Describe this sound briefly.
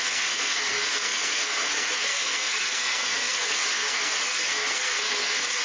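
Electric power tool motor running steadily under load: a faint whine that wavers slightly in pitch over a steady hiss.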